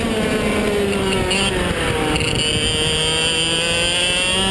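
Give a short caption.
Maxter 100cc two-stroke kart engine on a CRG kart, heard onboard at racing speed: its pitch climbs steadily along the straights and drops sharply several times as the kart slows for corners.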